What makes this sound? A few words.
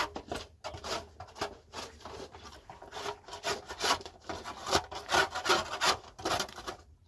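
woodworking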